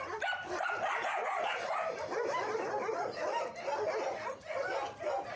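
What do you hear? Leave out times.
Many dogs barking at once, a dense, unbroken chorus of overlapping barks.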